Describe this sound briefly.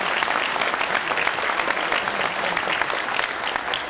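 A large audience applauding.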